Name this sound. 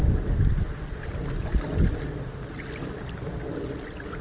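wind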